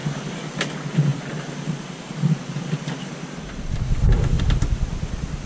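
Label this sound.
wind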